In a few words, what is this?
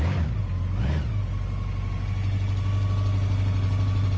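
motorcycle engine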